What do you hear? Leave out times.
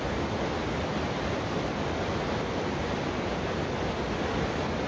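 Middle Fork of the Popo Agie River rushing over boulders into the cave mouth at The Sinks.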